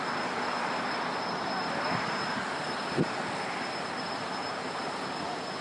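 Distant jet aircraft engine noise: a steady rumble that slowly fades, with a faint shifting whine partway through. Two sharp knocks stand out, one at the very start and one about three seconds in.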